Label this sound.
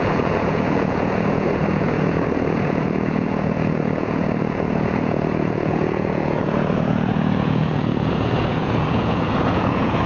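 aircraft engine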